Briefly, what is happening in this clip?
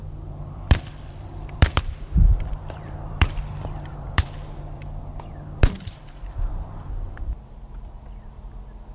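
A string of shotgun shots at varying distances across a dove field.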